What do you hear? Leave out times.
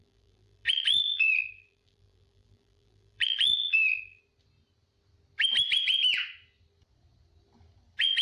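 Sooty-headed bulbul (kutilang) singing.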